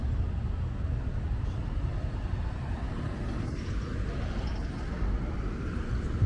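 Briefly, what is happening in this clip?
City street traffic: vehicles passing with a steady low rumble that swells now and then as louder ones go by.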